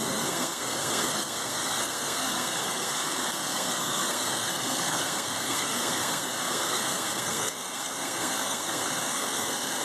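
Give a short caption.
Rain from a summer storm falling steadily, an even, constant hiss.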